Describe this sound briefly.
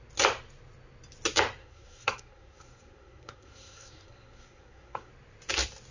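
Chef's knife cutting through an onion and knocking on a cutting board.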